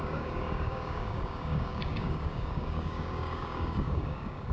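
Motor scooter running as it is ridden along the road, a steady engine rumble.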